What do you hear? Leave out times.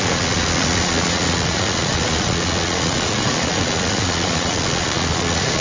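Waterfall cascading over rocks into a pool.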